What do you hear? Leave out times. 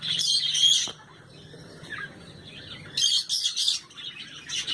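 Small cage birds in an aviary chirping in quick, high-pitched bouts, many notes in fast succession.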